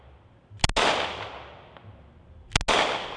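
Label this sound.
pistol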